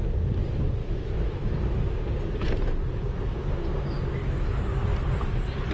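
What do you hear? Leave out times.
Steady low rumble of wind buffeting a bike-mounted action camera's microphone while riding, with a few faint clicks.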